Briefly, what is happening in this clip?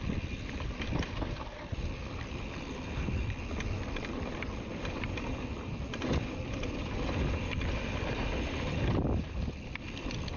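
Hardtail mountain bike ridden over a rough dirt trail.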